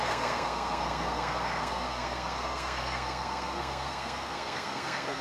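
Steady rush of a shallow stream flowing over stones, with faint voices of people in the background.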